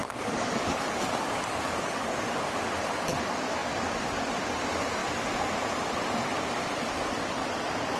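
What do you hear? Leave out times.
Creek water rushing steadily where it spills over a low ledge out of a stone arch culvert into a pool.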